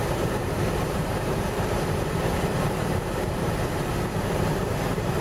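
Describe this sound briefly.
Helicopter in flight, heard from inside the cabin: the rotor and engine make a loud, steady noise with a strong low rumble.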